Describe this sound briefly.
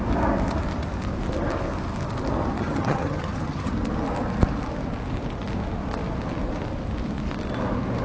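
Steady rain falling on wet pavement, a constant patter of small drop ticks over a low rumble.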